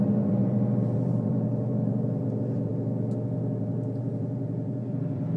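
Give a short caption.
Large Paiste gongs being played continuously, their low shimmering tones overlapping into one steady, sustained wash with no single strike standing out.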